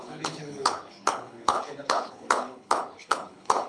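Slow, evenly spaced hand claps, about two and a half a second, with low voices in the room between them.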